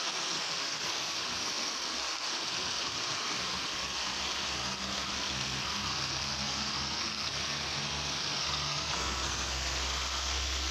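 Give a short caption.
Heavy rain pouring onto a wet road, a steady loud hiss.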